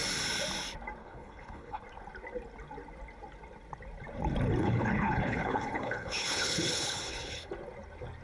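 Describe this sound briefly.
Scuba diver breathing through an open-circuit regulator underwater: a short hissing inhalation.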